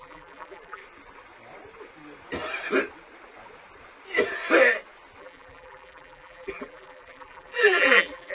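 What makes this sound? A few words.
retching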